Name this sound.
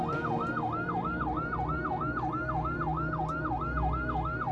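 siren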